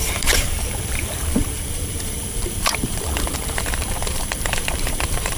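Fishing tackle during a lure retrieve: a baitcasting reel and rod give a few sharp clicks, then a run of faint quick ticks from about four seconds in, over a low rumble of wind and water.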